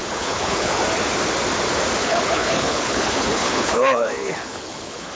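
Rapids of a fast-flowing river rushing over rocks: a loud, steady rush of water. A brief voice is heard about three and a half seconds in.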